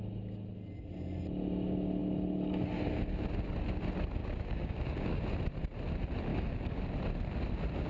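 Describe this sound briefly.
Turbocharged flat-four engine of a Subaru Forester XT, heard from inside the cabin while driving at speed, running steadily over road rumble.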